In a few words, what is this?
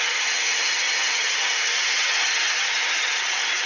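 cut-off saw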